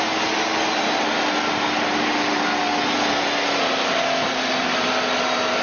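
Diesel engine of a large Cat 6015B hydraulic mining excavator running steadily as the machine travels on its tracks, a dense whooshing drone with a hum that slowly sinks in pitch.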